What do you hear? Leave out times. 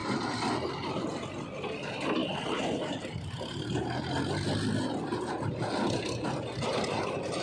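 Diesel engines of a JCB 3DX backhoe loader and farm tractors with trailers running as they move about, with continual rattling of loose metal.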